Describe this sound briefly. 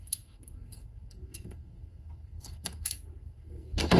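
Hands handling a coil of shock cord on a cutting mat while a length is cut from it.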